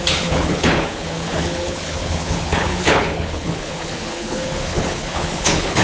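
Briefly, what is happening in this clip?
Combat robots hitting each other: about a dozen sharp hits, some in quick pairs, as an egg-beater drum spinner's teeth strike a big-wheeled robot's wheels, over a steady low motor hum.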